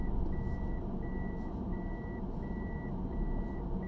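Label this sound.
reversing beeper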